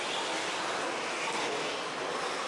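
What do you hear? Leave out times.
Several RC stadium trucks racing on a dirt track: a steady hiss of tyres on dirt with high-pitched motor whines that rise and fall as the trucks accelerate and brake.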